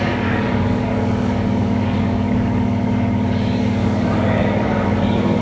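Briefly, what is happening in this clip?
Electrodynamic vibration test shaker system running: a steady hum with overtones.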